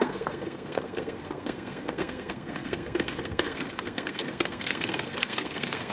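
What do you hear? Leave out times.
Snow crackling and crunching in a dense, irregular stream of small ticks, as on a walk through fresh snow.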